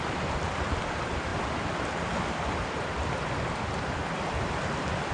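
A creek in flood rushing, a steady, even wash of water noise.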